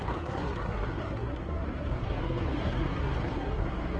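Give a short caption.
A heavy engine idling steadily, with a strong low rumble.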